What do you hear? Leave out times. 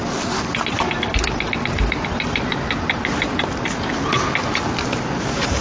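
An animal's chirping call.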